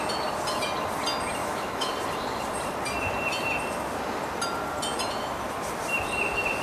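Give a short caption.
Scattered short, high chiming notes and bird chirps, including a few quick trills, over a steady background hiss.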